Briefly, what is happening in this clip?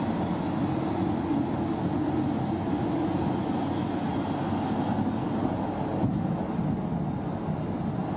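Rome Metro Line C train running at speed through a tunnel, heard from inside the front car: a steady rolling noise of wheels on rail, unbroken throughout.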